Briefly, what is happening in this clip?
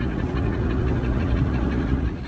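A dog panting inside a moving car, over a steady low road rumble.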